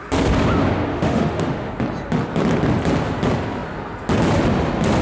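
Aerial fireworks shells bursting overhead: a loud boom less than half a second in, then rapid popping and crackling, and a second loud boom over four seconds later.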